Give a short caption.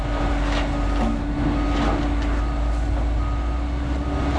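A heavy diesel engine runs steadily.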